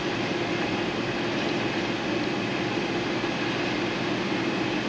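Steady mechanical hum: a constant drone over an even rushing noise, unchanging throughout.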